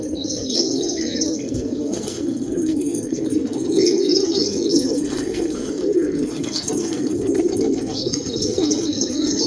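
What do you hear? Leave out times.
A flock of fancy pigeons cooing together, many overlapping coos rising and falling without a break.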